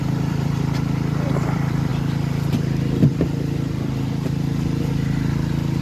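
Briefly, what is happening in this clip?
A small engine running steadily with an even, many-toned hum, as from the gas pressure washer of a mobile car-wash rig.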